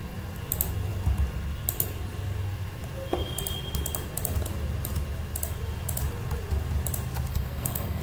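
Computer keyboard keys and mouse buttons clicking, about a dozen sharp, irregularly spaced clicks, some in quick clusters, over a steady low hum.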